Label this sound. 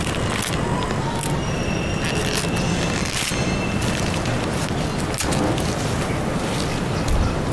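newspaper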